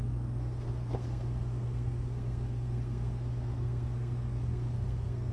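Steady low mechanical hum, unchanging throughout, with a faint click about half a second in.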